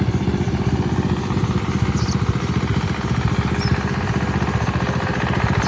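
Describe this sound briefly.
A small engine running steadily at idle, with a few faint high ticks now and then.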